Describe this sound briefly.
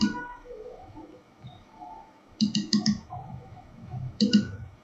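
Computer mouse buttons clicking: about five short groups of quick clicks, spaced irregularly across the stretch.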